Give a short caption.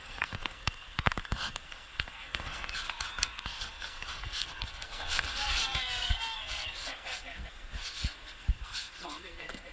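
Knocks and clatter of gear being handled on an aluminium boat, with indistinct voices in the background.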